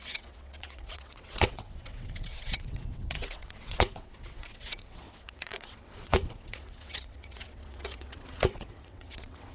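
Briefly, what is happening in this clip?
Assyrian bow shot in quick succession.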